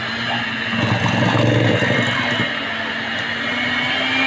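Hand-held electric mixer running steadily, its beaters whisking butter, sugar, flour and eggs in a stainless steel bowl, getting louder for about a second and a half starting about a second in.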